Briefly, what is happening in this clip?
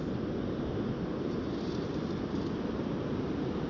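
Steady low rush of surf and wind noise on the microphone.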